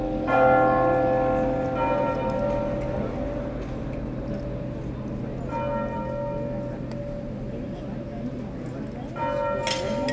Tours, France - Cathedral bells
The Saint-Gatien cathedral bells. It's nothing else than cauldrons, this bells have a pure bad sound, not very respectable for a big cathedral like that.
13 August